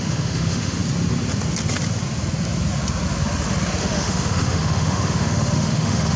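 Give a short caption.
Distant road traffic.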